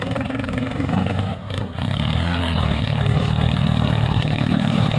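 Tractor engine running: a steady hum for about the first second, a brief dip, then a lower, evenly pulsing engine idle from about two seconds in.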